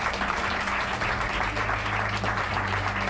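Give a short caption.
Audience applause that breaks out suddenly and keeps up steadily: many hands clapping.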